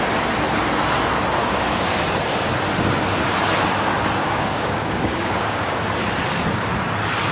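Steady roar of a four-engine jet airliner's engines on final approach, with wind rumbling on the microphone.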